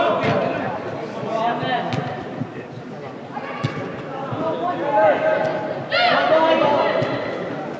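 Players' shouts in a large indoor sports hall during a football match, with several short thuds of the ball being kicked in between.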